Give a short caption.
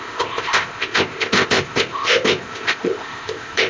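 Irregular sharp clicks and knocks of ceramic tile pieces and a hand tool being handled and set down on a concrete kitchen slab, several in quick runs with short pauses between.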